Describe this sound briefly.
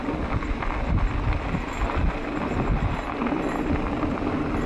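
Mountain bike rolling along a dirt trail: the tyres on dirt and the bike clattering over bumps, with wind buffeting the camera's microphone.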